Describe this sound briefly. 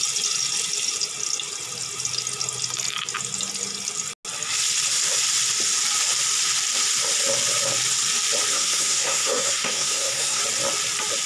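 Pounded chilli and garlic frying in hot oil in a wok.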